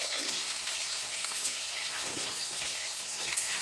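Paneer cubes frying in hot oil in a steel kadhai: a steady sizzle with small crackles.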